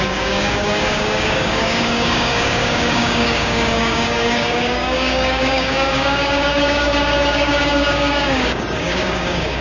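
A radio-controlled model airplane's motor and propeller running in flight, heard from a camera on the plane with wind rushing over it. The pitch climbs slowly, then falls off sharply just before the end as the throttle is pulled back.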